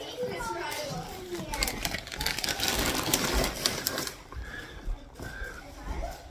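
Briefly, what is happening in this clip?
Background chatter of several voices, adults and children, talking in a small room.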